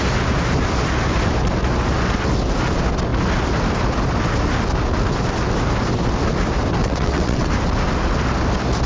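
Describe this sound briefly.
Steady wind rushing over an action-camera microphone at riding speed, with the Suzuki Gixxer 250's single-cylinder engine running underneath at a steady cruise.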